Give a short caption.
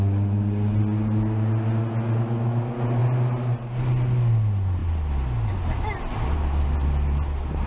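Car engine and road noise droning steadily inside the cabin while driving.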